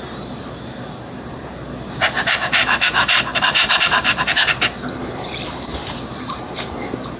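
Close-miked slurping of noodles into the mouth: a quick run of sucking pulses, about nine a second, starting about one and a half seconds in and lasting about two and a half seconds.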